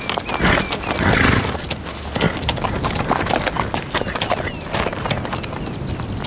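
Horse hooves clopping on stony ground: slow, uneven hoof strikes and scrapes on rock and gravel.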